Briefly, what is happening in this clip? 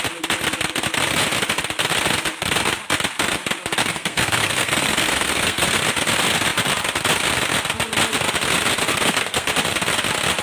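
A long string of firecrackers going off in rapid, unbroken bangs with no let-up.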